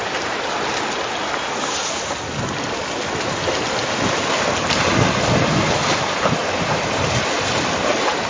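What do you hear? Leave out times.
Wind buffeting the microphone over a steady wash of sea waves.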